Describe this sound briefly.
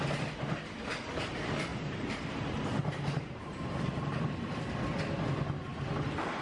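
Space Mountain indoor roller coaster car running fast along its track in the dark, a continuous rattling clatter and rush of noise.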